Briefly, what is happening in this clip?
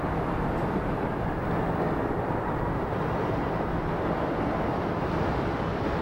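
Jet engine noise, a steady loud rush from airliners on the runway.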